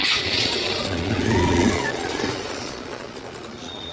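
Motorcycle engine starting and running, with a sudden start and a low engine note that swells for about a second before easing back toward idle.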